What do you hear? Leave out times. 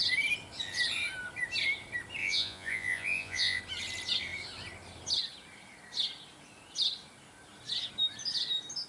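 Goldfinches twittering and calling: a faint, busy run of short high chirping notes that goes on throughout.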